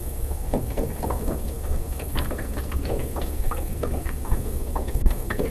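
Small wind-driven waves lapping and slapping against the side of a small boat, a quick, irregular run of light splashes and ticks over a steady low rumble.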